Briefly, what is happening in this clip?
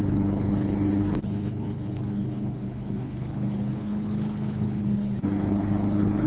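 Hayter 41 Pro petrol rotary lawn mower engine running steadily at cutting speed as it mows grass. Its tone changes abruptly several times.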